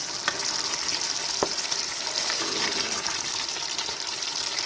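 Thick tomato meat sauce simmering in a pan with a steady sizzling hiss, stirred with a wooden spoon, with a couple of light clicks.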